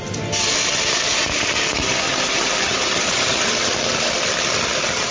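Hot water poured into a hot, oiled stainless-steel pan of noodles, sizzling loudly. It starts suddenly about half a second in and keeps on steadily.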